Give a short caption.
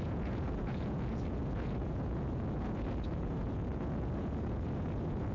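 Loud, steady rumble and rush of jet engines and airflow heard inside an airliner cabin during the climb after takeoff.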